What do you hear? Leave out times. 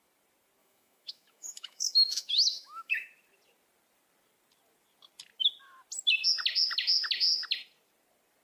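Small bird chirping and trilling in short separate phrases, some as rapid repeated notes.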